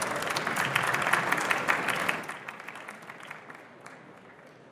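Audience applauding at the end of a talk, dying away about three to four seconds in.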